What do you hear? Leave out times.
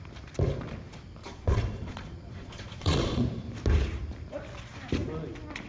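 Players' hands and forearms striking a light air volleyball during a rally.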